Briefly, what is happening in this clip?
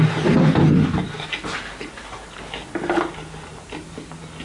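Close-up eating sounds.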